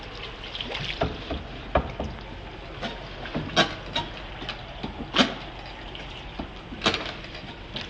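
A long wooden oar rowing a small boat through canal water: faint lapping and dripping, with sharp splashes and knocks every second or two, the loudest a little past halfway.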